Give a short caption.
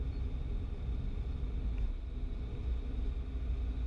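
Light single-engine propeller aircraft's engine and propeller running steadily, heard from inside the cockpit as a loud, low drone with rumble as it rolls along the runway after landing.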